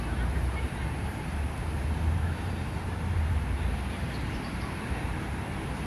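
Steady low rumble of outdoor city ambience, swelling a little in the middle.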